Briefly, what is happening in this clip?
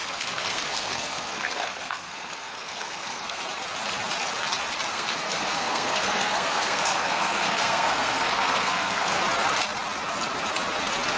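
Volcanic ash and small cinders falling, a dense steady patter of fine ticks on car bodies and pavement that sounds much like heavy rain.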